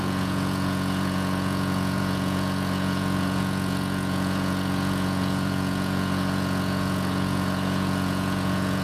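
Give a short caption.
Motor and hydraulic pump of a 1993 IMT 8600 lb crane running steadily with a whine while the crane boom is retracted, swung and lowered.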